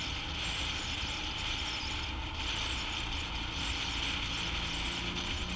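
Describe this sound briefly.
BMW motorcycle's engine running while riding along, heard from a camera mounted on the bike.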